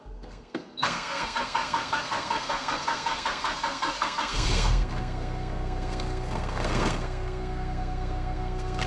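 An engine cranking on its starter for about four seconds, then catching and settling into a steady idle. A single clunk comes a couple of seconds after it starts.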